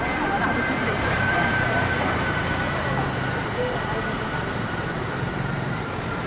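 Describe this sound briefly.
Busy city street traffic: double-decker buses and cars running past with a steady low engine hum, under a general road noise.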